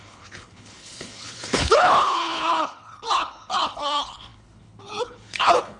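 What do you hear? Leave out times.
A man gasps for breath.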